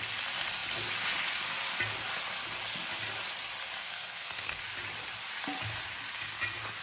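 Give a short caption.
Meat stir-frying in hot oil in a wok.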